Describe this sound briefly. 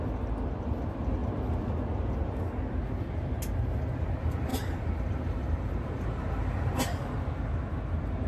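Steady low rumble of engine and tyre noise heard inside a large vehicle driving in highway traffic.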